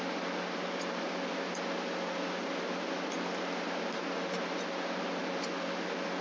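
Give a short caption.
Computer keyboard keys clicking now and then as code is typed, a few sharper clicks standing out over a steady hiss and low hum.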